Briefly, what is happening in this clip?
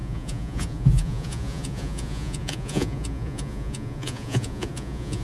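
Car engine idling, heard from inside the cabin as a steady low hum.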